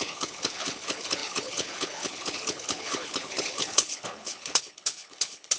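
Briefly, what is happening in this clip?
Antique single-cylinder engine-driven drag saw cutting a log: the engine fires in a rapid, steady beat over the rasp of the reciprocating blade in the wood.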